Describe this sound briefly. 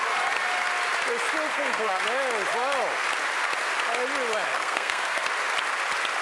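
Sustained applause from a large theatre audience, dense and steady throughout.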